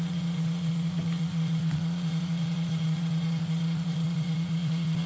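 Bench grinder with a wire wheel running with a steady hum while the threads of a rusty hinge bolt are held against the wheel to clean them, with a couple of faint scrapes.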